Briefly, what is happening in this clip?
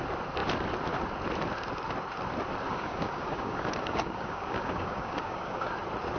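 Steady, loud wind noise buffeting the microphone of a camera carried on a road bike at race speed.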